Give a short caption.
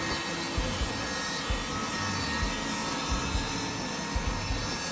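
Table saw running and cutting through an end-grain hardwood chopping board, a steady sawing noise.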